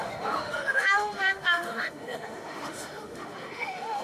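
People talking and chattering, the voices loudest in the first half and quieter after about two seconds.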